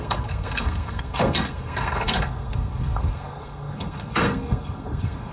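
Semi-trailer landing gear being cranked by hand, its crank handle and gearbox giving several irregular metallic clanks over a low steady rumble.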